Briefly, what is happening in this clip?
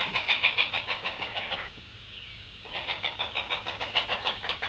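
Great blue heron chicks giving their rapid, clacking begging calls at feeding time.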